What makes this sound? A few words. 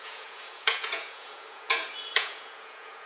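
spoon on pot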